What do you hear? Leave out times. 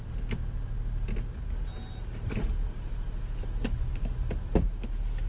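4x4's engine running with a steady low rumble heard from inside the vehicle.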